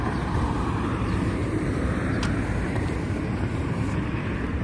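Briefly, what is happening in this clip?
Road traffic: a car passes.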